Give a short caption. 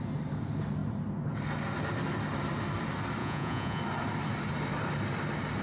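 Plasma torch of a Start-2A CNC plasma cutting machine hissing steadily as it cuts 3 mm mild steel sheet.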